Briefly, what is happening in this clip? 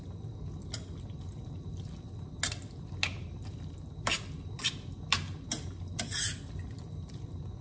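A metal slotted spoon stirring creamy penne in a stainless-steel skillet: irregular clicks and scrapes of the spoon against the pan, with the wet squish of the cream sauce, over a steady low hum.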